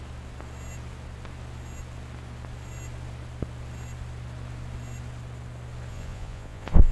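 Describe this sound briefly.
Steady low hum from an old film soundtrack, with faint, evenly repeating ticks.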